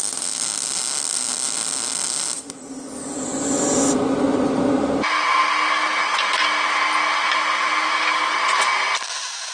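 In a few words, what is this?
welder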